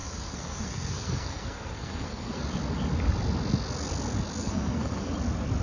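Outdoor ambience: uneven wind rumble on the microphone under a steady, high-pitched insect drone.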